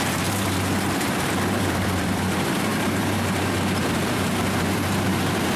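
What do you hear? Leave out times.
Kubota DC-70 combine harvesters' diesel engines running steadily under load while cutting rice: a constant low engine hum under a dense mechanical rush from the machine.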